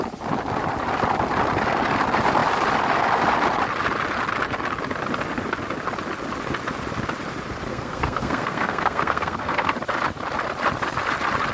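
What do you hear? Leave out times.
Small aluminium boat under way: wind rushing over the microphone and water hissing past the hull, with the outboard engine running underneath.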